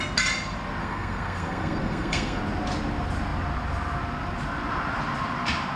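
A few sharp metallic clinks from a propane cylinder and its fittings being handled and hooked up, over a steady low rumble.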